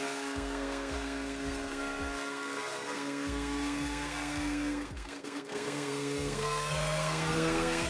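Naturally aspirated 13B two-rotor rotary engine in a Suzuki Carry kei truck revving hard while drifting, its high, buzzy note holding and wavering with the throttle. About six and a half seconds in it climbs steeply, then drops away near the end.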